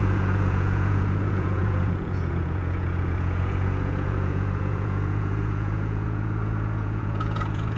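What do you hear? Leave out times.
Fiat 480 tractor's three-cylinder diesel engine running steadily under load as it drags a tine cultivator through flooded mud.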